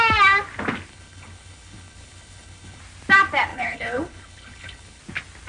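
A young child's high voice exclaiming excitedly at the start. About three seconds in comes a second high cry that falls in pitch, and a few soft knocks follow near the end.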